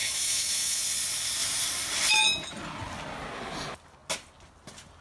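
Handheld cutting torch hissing steadily as it cuts through steel plate. A little past two seconds a loud metallic clink rings out, and the hiss carries on lower until it cuts off about four seconds in. A few faint knocks follow.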